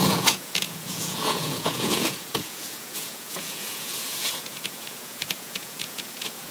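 Long painted fingernails tapping softly on a hard tabletop. At first the hands brush and rub on the surface with a few sharper taps, then from about two and a half seconds in come light, scattered nail taps, a few a second.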